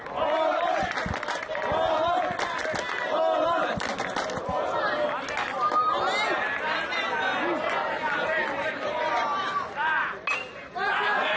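Crowd and players chattering and calling out at a baseball game. About ten and a half seconds in comes a single sharp crack of a bat hitting a pitched baseball, a swing that pops the ball up.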